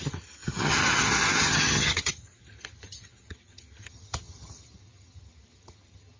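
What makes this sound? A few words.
match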